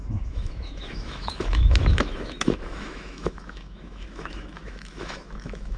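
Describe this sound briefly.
A hiker's footsteps through dry grass and over rock, irregular steps with short rustles and snaps.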